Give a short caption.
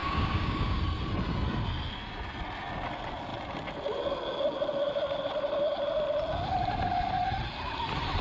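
Sur-Ron electric dirt bike's motor whining.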